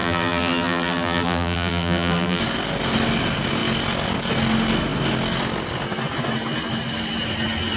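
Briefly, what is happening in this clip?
Wood lathe running while a hand-held gouge roughs a square timber blank down to a cylinder: a loud, continuous scraping and cutting of steel on spinning wood over the lathe's steady hum.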